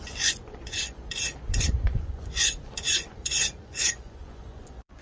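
A hardness-test file marked HRC 60 scraped across a knife blade's steel edge in about eight short strokes, roughly two a second. It checks whether the hardened blade is at least 60 HRC.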